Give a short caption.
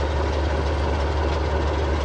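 Diesel-hauled passenger train moving through a station, with a steady low engine drone throughout.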